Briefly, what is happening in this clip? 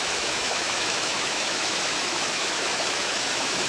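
Shallow mountain stream rushing and splashing over small cascades between rocks: a steady, even rush of water with no let-up.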